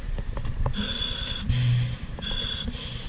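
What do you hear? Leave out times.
Dive boat's engine rumbling low and steady.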